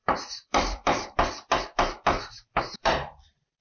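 Chalk writing on a blackboard: about nine short, sharp taps and scrapes as a fraction line and letters are written. They stop about three seconds in.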